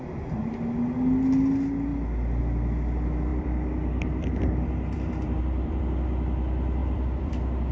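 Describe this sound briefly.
Diesel railcar heard from inside the cabin as it pulls away from a station.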